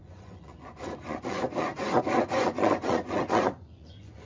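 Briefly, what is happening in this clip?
Fine-toothed saw blade cutting through a small block of wood by hand, in quick, even back-and-forth strokes.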